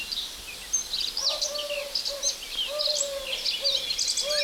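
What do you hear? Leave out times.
Several birds singing and chirping at once, with many quick high notes throughout.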